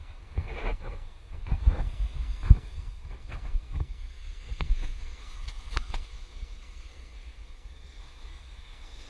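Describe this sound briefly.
Wind buffeting a GoPro HERO4 Black's microphone as a low rumble.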